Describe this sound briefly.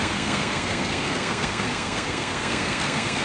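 Steady rain, an even hiss that goes on without a break.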